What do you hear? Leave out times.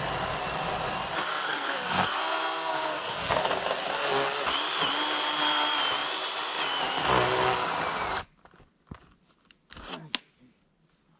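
Chainsaw cutting through a fallen tree trunk, its pitch dipping and recovering as it bogs under load.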